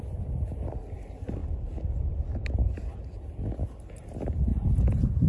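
Irregular crunching and scuffing of a dog's paws and a person's footsteps in fresh snow as the dog digs and bounds about, getting louder near the end.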